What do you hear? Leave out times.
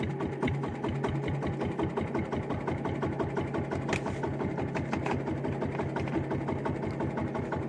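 Small boat engine running at a low, steady speed: a rapid, even pulsing with a steady hum under it.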